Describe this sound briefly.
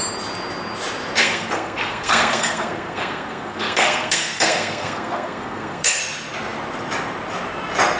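Hammer driving a punch against the steel steering-head bearing races of a Suzuki GS150 to knock the old races out: sharp metallic strikes, irregular and spaced out.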